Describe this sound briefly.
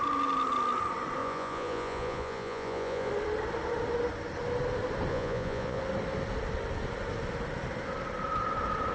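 Electric go-kart motor whining at speed from the driver's seat over the rumble of the kart on the track, the whine rising and falling in pitch with the throttle through the corners.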